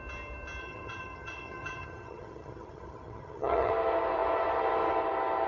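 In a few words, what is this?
crossing bell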